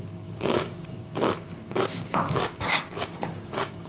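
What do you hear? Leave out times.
A chef's knife cutting fresh cucumber on a wooden cutting board: crisp cuts that knock on the board. A few fainter strokes come first.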